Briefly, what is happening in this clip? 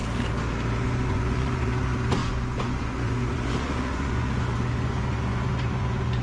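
Excavator engine running steadily under load while digging, its note stepping up and down a few times.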